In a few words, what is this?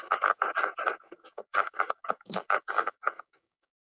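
partial discharge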